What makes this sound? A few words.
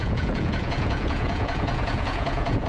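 boat engine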